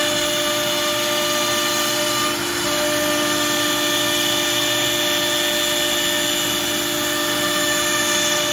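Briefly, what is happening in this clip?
CNC router spindle running steadily as its bit mills a cam clamp out of 1/2-inch MDF: a constant whine over the cutting noise.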